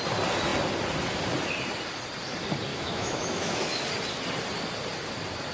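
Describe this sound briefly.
Sea surf breaking and washing up a sandy beach: a steady rushing wash that swells and eases slowly, with a few faint short high chirps now and then.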